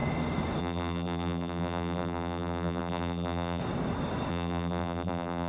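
Class 66 diesel locomotive, whose two-stroke V12 engine runs with a steady low drone as it approaches slowly.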